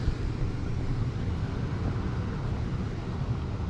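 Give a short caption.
Indoor air handler's blower running, a steady whoosh of moving air with a low rumble, while the system is calling for heat.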